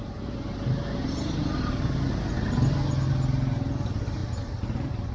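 A motor vehicle's engine running close by on the street, growing louder from about half a second in to its loudest around the middle and then easing, over general street noise.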